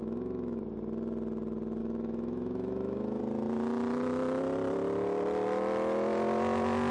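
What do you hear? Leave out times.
Yamaha YZF-R1's crossplane inline-four through an Arrow Pro race exhaust, heard from the rider's seat.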